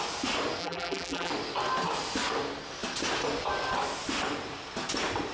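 Automatic triangle-bag snack packing machine running through its cycle: surges of air hiss and mechanical clacks repeating about every two seconds.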